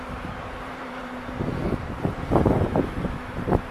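Wind buffeting the microphone in a run of loud, uneven gusts through the second half, over a steady faint low hum.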